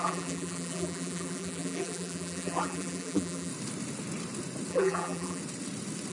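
A small evergreen tree of holiday greens burning in a tall blaze: a steady hissing rush of flames.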